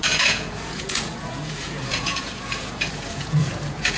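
Metal utensils knocking against cooking pots: a few sharp clinks, two close together near the start, another just after a second in and one near the end, over a low steady hiss.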